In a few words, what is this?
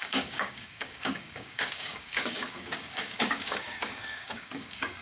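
goat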